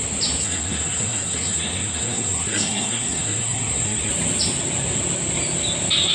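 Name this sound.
birds and insects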